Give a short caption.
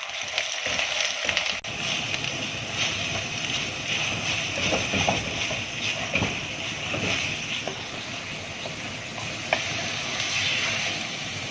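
Mutton keema sizzling in hot oil in a clay handi as it is fried and stirred with a wooden spoon, a steady hiss throughout.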